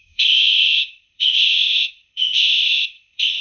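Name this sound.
fire alarm horn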